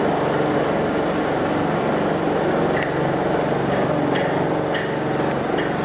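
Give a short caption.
Steady small-motor drone.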